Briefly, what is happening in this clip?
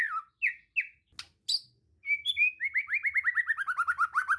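White-rumped shama (murai batu) giving its besetan: strings of short chirps and fast rattling trills, several sweeping downward in pitch, in bursts with short pauses.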